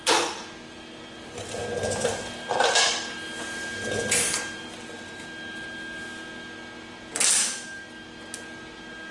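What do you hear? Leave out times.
Metal clicks and knocks of locking pliers being clamped and shifted on a steel car door skin, in irregular clusters, with a faint steady whine underneath.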